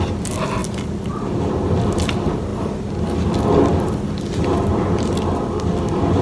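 Raw pork being sliced and handled on a cutting board: soft wet cutting and squishing sounds with a few faint taps, over a low steady hum.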